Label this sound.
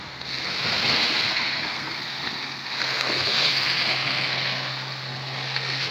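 waves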